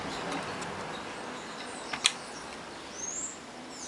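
A single sharp click about two seconds in as the small plastic selector-switch piece is handled, over a steady background hiss. A faint bird chirp comes a little after three seconds.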